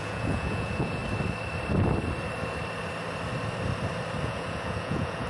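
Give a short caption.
Touring motorcycle engine running steadily while riding, mixed with wind rushing past the bike.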